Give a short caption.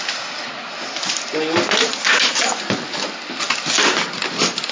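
Irregular knocks and clicks of handling and work around wooden kitchen cabinets.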